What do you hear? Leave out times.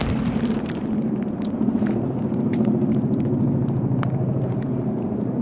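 Helicopter passing overhead.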